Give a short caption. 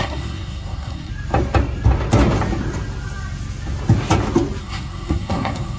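A screwdriver clicking and knocking against the sheet-metal inner fender of a 1966 Chevy C10 as it pries at the leftover remains of the original wiring clips. The clicks and clunks come sharp and irregular, about a dozen of them.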